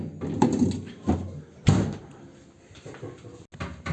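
Refrigerator door and a lidded stainless-steel bowl being handled as the bowl is put into the fridge: several clunks and knocks in the first two seconds, and one more near the end.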